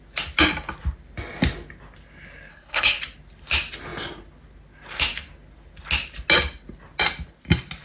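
Kitchen scissors snipping through fried pork chops, a dozen or so sharp, irregularly spaced snips.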